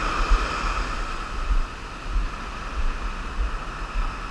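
Small surf breaking and washing up the beach, with wind buffeting the microphone.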